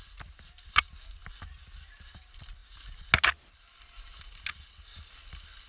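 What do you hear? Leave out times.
Mountain bike descending a rough trail at race speed: tyres rolling over rock and gravel, the bike rattling, and sharp knocks from impacts.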